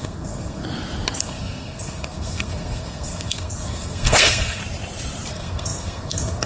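A spinning rod whipped through the air in a cast, one short, loud swish about halfway through. A few faint clicks come before and after it.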